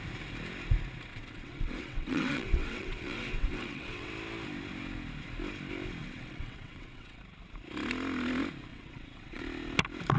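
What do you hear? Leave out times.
Dirt bike engine revving up and down as it is ridden over a rough dirt trail, with clattering knocks from the bike over bumps.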